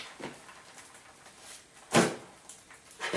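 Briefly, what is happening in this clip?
Handling noise as a thin omelette is turned over on a parchment-lined metal baking tray.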